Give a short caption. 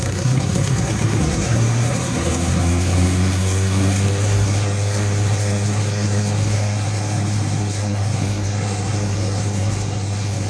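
Heavy farm machinery engine running steadily.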